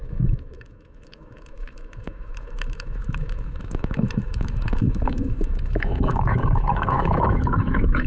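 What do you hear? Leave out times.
Muffled underwater sound picked up by a diving camera.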